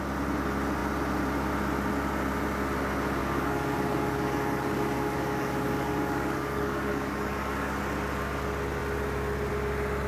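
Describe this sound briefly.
John Deere farm tractor's engine running at a steady speed, turning a 35-kilowatt PTO-driven generator through its driveshaft to power the farm.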